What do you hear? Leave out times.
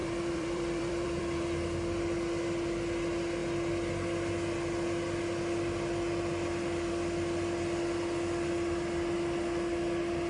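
Street sweeper truck running while sweeping, a steady machine drone with a strong, unchanging hum.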